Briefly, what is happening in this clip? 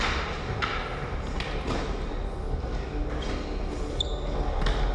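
Skateboard wheels rolling steadily over a plywood bowl, with irregular sharp knocks and clacks of the boards and trucks on the wood.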